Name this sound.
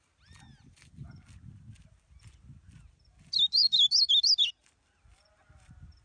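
finch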